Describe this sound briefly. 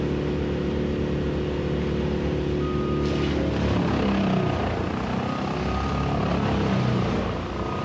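Engine idling steadily.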